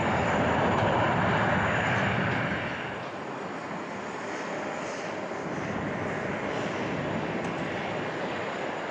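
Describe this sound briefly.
Boeing 747-400F freighter's four jet engines running loud and steady as it rolls out after landing.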